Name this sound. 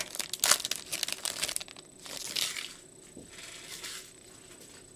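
card pack wrapper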